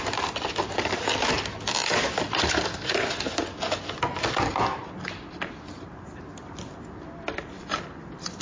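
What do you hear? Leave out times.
Thin clear plastic packaging crinkling and crackling with sharp clicks as hands pull a clamshell insert apart.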